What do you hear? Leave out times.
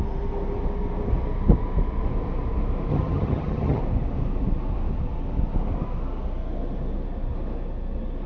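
Meitetsu 2000 series electric train pulling out of an underground platform.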